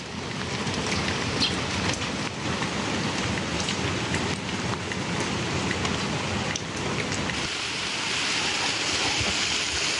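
Steady rain falling, with many small drop ticks in an even hiss, a little louder from about seven seconds in. A half-second of louder, deeper noise at the very start cuts off abruptly.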